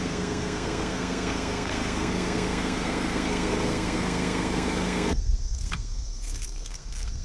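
Car engine running with a steady hum as a Chevrolet SUV rolls up to the shop. About five and a half seconds in it gives way to a low rumble, heard from inside the car, with a few light metallic clicks and jingles.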